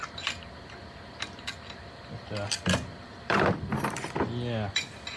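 Light metallic clicks and clinks of hand tools and parts being handled while a chainsaw is taken apart, with one louder clatter a little past halfway.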